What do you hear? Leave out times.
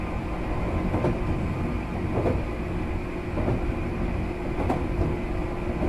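JR West 105-series electric train with MT55A traction motors running at a steady speed between stations. It gives a constant rumble with an unchanging motor and gear hum, and frequent knocks as the wheels cross rail joints.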